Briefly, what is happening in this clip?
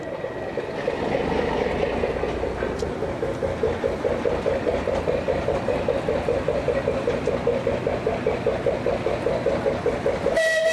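Small saddle-tank steam locomotive sounding a short whistle blast.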